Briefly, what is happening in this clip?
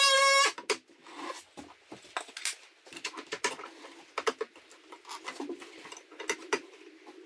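Oscillating multi-tool cutting into an electrical outlet cover plate.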